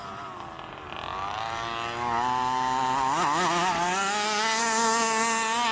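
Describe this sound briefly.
27cc two-stroke gas engine of an FG RC monster truck, revving up and falling back in three long runs.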